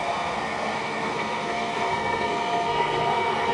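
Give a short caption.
Centre-pivot irrigation wheel gearbox with a 50:1 reduction running under test, driven through a shaft by an electric drive motor: a steady mechanical hum with several constant whining tones.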